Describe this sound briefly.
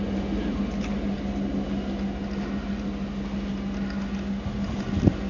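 Ford F-150 pickup's engine idling steadily.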